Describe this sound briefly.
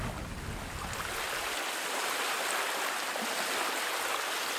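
Strong wind buffeting the microphone over choppy lake water.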